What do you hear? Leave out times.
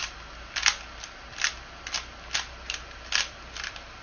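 Plastic 3x3x3 Rubik's cube being turned fast by hand: runs of sharp clicking as the layers snap round, broken by short pauses between sequences of turns.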